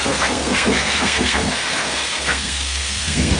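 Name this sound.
pet dryer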